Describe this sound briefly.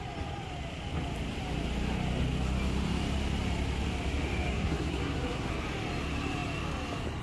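A vehicle siren sounding a fast, repeating falling whoop.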